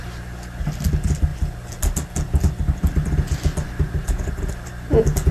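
Typing on a computer keyboard: a quick, irregular run of key clicks, then a short voice sound near the end.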